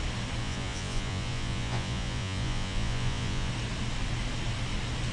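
Steady background hiss with a constant low hum, room or recording noise, with a faint tick a little past one and a half seconds in.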